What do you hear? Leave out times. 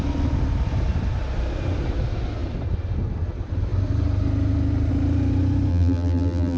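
BMW R1150GS's flat-twin boxer engine running under way. Its pitch climbs under throttle and drops back several times as the gears change.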